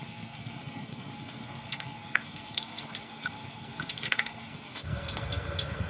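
Cooking oil poured from a plastic bottle into a steel pot, with small splashing and dripping ticks. About four and a half seconds in, a louder steady low rumble starts.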